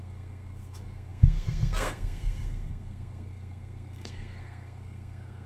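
A steady low electrical hum from the microphone setup, with a loud breath or sniff close to the microphone about one and a half seconds in and a fainter one near the end.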